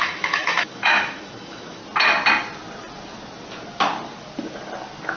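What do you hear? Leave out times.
Wire whisk beating eggs in a large bowl, a rapid clicking and scraping, over chopped leeks sizzling in a frying pan.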